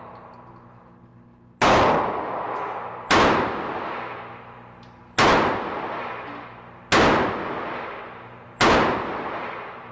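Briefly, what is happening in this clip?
Gunshots in an indoor shooting range.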